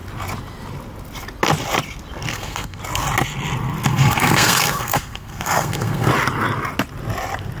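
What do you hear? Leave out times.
Skateboard doing freestyle tricks on rough asphalt: a series of sharp clacks as the board hits the pavement, between wheels rolling and grinding over the surface.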